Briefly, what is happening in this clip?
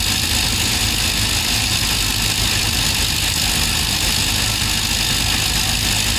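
Avro Lancaster bomber's Rolls-Royce Merlin V12 piston engines running steadily at low power, a deep even drone.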